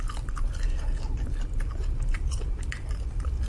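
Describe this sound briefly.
Chewing and biting through a mouthful of rice noodles and raw cabbage leaves, with many crisp crunches from the cabbage coming in clusters.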